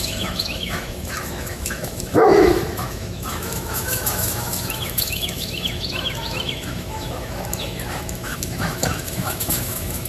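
A dog barks once, loud and sharp, just under two and a half seconds in, while the dogs chase each other in play.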